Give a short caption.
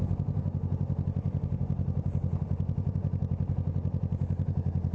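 Kawasaki ER6F motorcycle's parallel-twin engine running at low revs while riding slowly.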